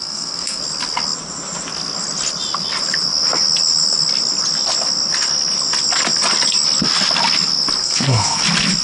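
Steady, high-pitched chorus of insects trilling without a break, with a few small clicks and some soft thumps near the end.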